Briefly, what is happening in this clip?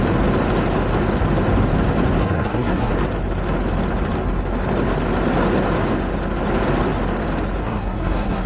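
Thunderstorm.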